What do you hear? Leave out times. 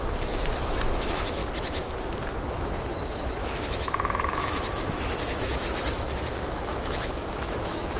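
Small woodland birds calling over and over, short high notes that fall in pitch, with a couple of lower, buzzier calls, over a faint rustle of movement in dry grass.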